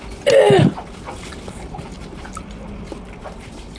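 A short, loud vocal sound from the eater about half a second in, followed by faint clicks and small sounds of eating by hand from a plate.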